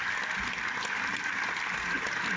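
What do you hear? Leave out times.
Bullring crowd applauding steadily.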